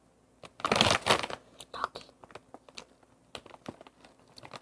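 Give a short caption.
Foil snack-chip bags crinkling as they are handled and a hand rummages in a Takis Fuego bag. The crinkling comes in bursts.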